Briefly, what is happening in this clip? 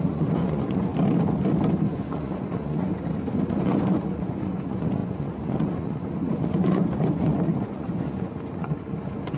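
Road noise inside an electric-converted Renault 9 driving over a rough gravel road: a steady low rumble of tyres and suspension with knocks and rattles from the body, and no engine sound.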